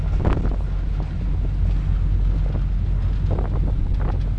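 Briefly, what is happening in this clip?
Wind buffeting the microphone on the open deck of a moving river cruise boat, over a steady low rumble, with irregular gusts.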